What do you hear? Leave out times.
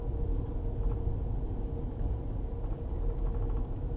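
Steady low rumble of a moving Amtrak passenger train heard from inside the car, with a constant hum.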